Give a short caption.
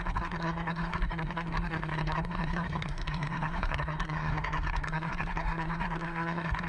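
Racing kart engine running flat out on track, its pitch holding high and creeping up.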